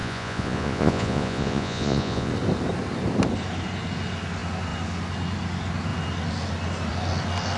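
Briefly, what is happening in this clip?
Self-propelled Dewulf Mega R3000 potato harvester at work, its diesel engine running with a steady drone, with irregular louder swells and a few short knocks.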